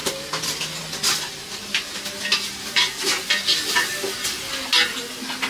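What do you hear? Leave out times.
A utensil stirring and scraping food in a pan as it fries.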